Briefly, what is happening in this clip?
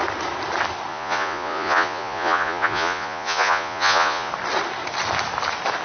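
Footsteps of a person walking on an unpaved, leaf-strewn path: a run of short, irregular crunching steps.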